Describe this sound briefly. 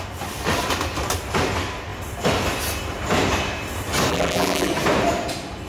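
Sheet-metal workshop noise.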